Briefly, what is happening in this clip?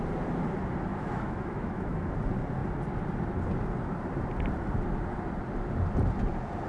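Elevated train running on the tracks overhead.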